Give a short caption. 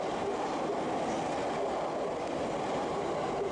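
JR East Shonan-liveried Tokaido Line suburban electric train running past, its traction motors whining in several steady pitches that slowly rise and fall over the noise of the wheels on the rails.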